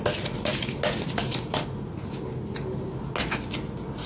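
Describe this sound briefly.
A deck of tarot cards being handled and shuffled in the hands: soft, irregular clicks and flicks of card on card.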